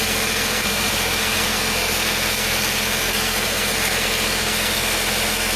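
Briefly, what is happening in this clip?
Shielded metal arc (stick) welding on a steel pipe joint: the arc crackles and hisses steadily. A steady engine drone runs under it.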